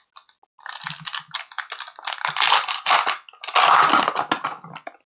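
Plastic trading-card pack wrapper being torn open and crinkled by hand, in a run of crackling bursts that starts about a second in, is loudest around four seconds and stops about five seconds in.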